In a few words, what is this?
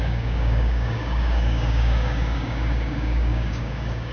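diesel train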